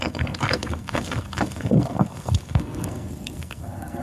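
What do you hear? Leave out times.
Close-miked wet, sticky chewing, sucking and smacking while eating a braised whole pork tail, with many quick clicks.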